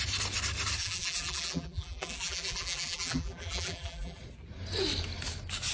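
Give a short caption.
Fine 1000-grit wet-and-dry sandpaper, used dry, rubbed in quick short strokes over the commutator of a small door-lock actuator motor. It is scrubbing off the black corrosion that keeps the central locking from locking and unlocking.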